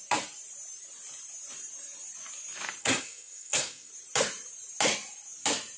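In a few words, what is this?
wood chopping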